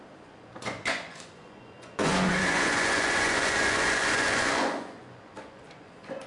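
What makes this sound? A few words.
mixer grinder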